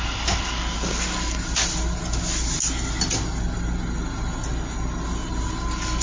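Long Island Rail Road M7 electric railcar running, a steady low rumble heard inside its restroom, with a few sharp clicks and knocks scattered through it.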